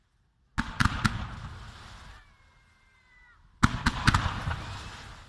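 Aerial fireworks bursting in two volleys, each a cluster of sharp bangs followed by fading crackle as the glittering stars fall. The first volley comes about a second in, the second just before the four-second mark.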